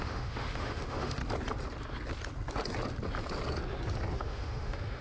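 Wind buffeting the camera microphone over the noise of a mountain bike rolling fast down a dirt singletrack, with frequent small knocks and rattles as the bike goes over rough ground.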